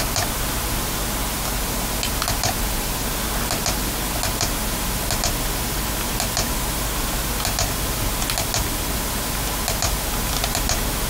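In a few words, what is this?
computer mouse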